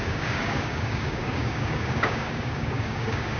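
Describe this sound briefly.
Heavy rain pouring down in a strong wind: a steady rushing noise with a low rumble of wind on the microphone and scattered sharp taps of drops.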